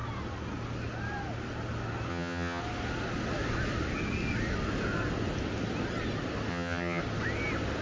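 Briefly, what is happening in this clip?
Ocean surf breaking and washing up the sand in a steady rush, under the chatter of beachgoers.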